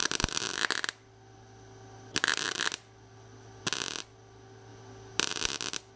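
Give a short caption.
MIG welder set to 15 volts laying four tack welds on a sheet-steel patch panel: crackling bursts of arc.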